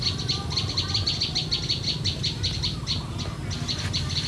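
High-pitched rapid chirping, about nine chirps a second, with a short break about three and a half seconds in.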